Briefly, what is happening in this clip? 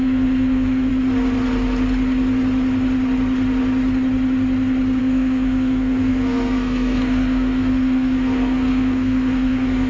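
Forage harvester running steadily while cutting standing maize for silage, heard from inside its cab: a strong, even, droning hum from the engine and cutting machinery.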